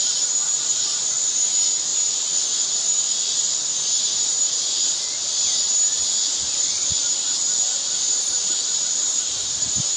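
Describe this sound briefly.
Steady, high-pitched insect chorus with a fast pulsing texture.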